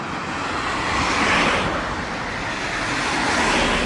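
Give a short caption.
Traffic on a road: two cars pass one after the other.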